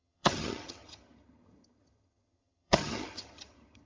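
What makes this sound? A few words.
shotgun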